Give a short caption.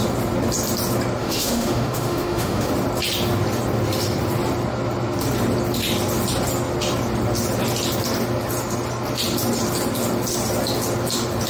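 A thin stream of water runs from a bathtub faucet while a cat laps at it, with irregular wet lapping clicks.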